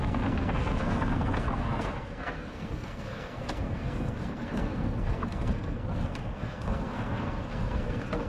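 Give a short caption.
Wind rushing over the microphone of a cross-country mountain bike's point-of-view camera while riding, over a low rumble with scattered sharp clicks and rattles from the bike on rough ground.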